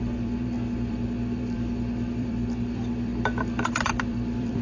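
Hard plastic makeup packaging handled, giving a short cluster of sharp clicks and clatters about three and a half to four seconds in.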